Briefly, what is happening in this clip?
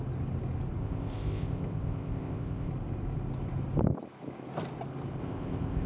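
Car driving along a paved road, heard from inside the cabin.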